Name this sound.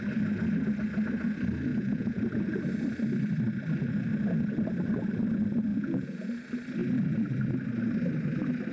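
scuba bubbles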